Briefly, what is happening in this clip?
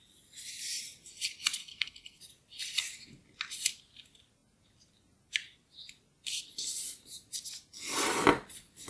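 Origami paper being folded by hand.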